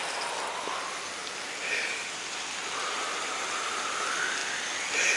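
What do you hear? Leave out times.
A steady outdoor hiss, like rain or running water, with a few faint gliding whistle-like calls over it.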